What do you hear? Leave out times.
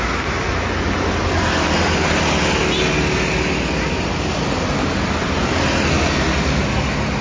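Road traffic.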